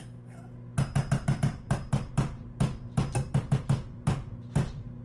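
A metal potato masher striking the bottom of a stainless steel bowl again and again as it mashes bananas in oil. The knocks are sharp and rapid, about four or five a second, starting about a second in.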